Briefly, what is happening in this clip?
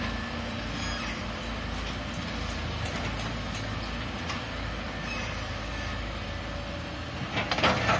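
Caterpillar 320C excavator's diesel engine running steadily under load while it digs wet mud.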